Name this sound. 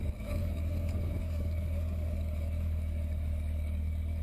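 motorcycle engine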